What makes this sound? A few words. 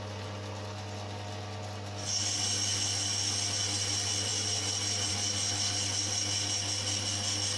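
lathe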